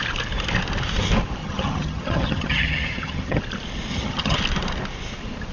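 Sea water sloshing around a kayak's hull with wind buffeting the microphone, and a single sharp click about three seconds in.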